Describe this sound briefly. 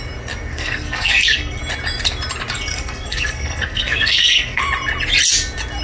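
Blue budgerigar chirping and chattering: a long run of short, sharp, irregular chirps and squeaks.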